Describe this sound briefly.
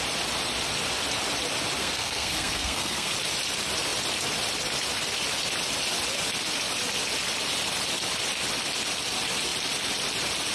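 Heavy rain falling steadily, with water pouring off the edge of a tiled roof.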